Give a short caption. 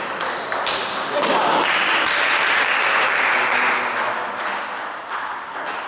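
Table tennis ball clicking off bats and the table during play, with voices.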